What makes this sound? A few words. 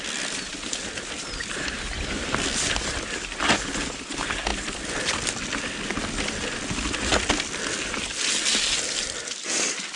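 mountain bike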